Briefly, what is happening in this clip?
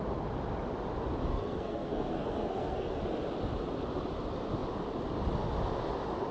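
River water rushing over a shallow, rocky riffle: a steady, even rush.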